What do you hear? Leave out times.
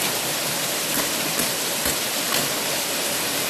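A quiet, steady hiss with about eight scattered sharp clicks or knocks.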